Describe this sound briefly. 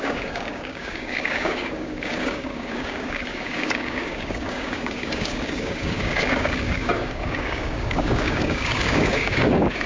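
Mountain bike riding over a dirt singletrack: a steady rush of tyres rolling on the trail, mixed with wind buffeting the microphone.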